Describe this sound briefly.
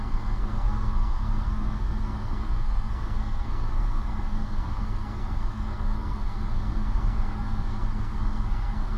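Light aircraft's piston engine and propeller droning steadily in cruise flight, a constant low hum with no change in pitch.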